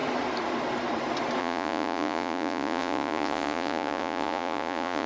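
A 16-inch electric dog-crate fan running, a steady hum with a rush of air. Its level rises slightly about one and a half seconds in and then holds steady.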